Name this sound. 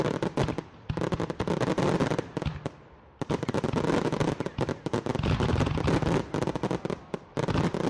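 fireworks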